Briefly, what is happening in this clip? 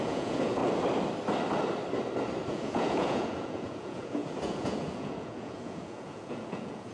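JR 415 series 1500-subseries electric train pulling out of the station. Its traction-motor whine rises in pitch as it gathers speed, growing louder, with wheels clattering over rail joints.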